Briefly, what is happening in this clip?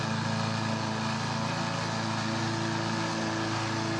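Petrol walk-behind lawnmower's single-cylinder engine running at a steady, even pitch while the mower cuts grass.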